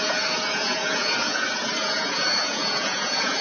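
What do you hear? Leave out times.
Handheld vacuum cleaner running steadily with a high whine as its nozzle sucks dust off an electric fan's wire guard, with a few faint knocks.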